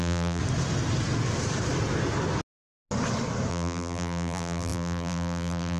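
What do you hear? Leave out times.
Steady outdoor background rumble with a hiss above it, like distant road traffic.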